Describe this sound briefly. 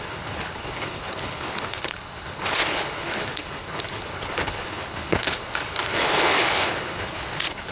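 Single-pin picking of a small brass Yale Y121 padlock: a hook pick and tension wrench working the pins in the keyway give several sharp metallic clicks and short scratchy scraping passages.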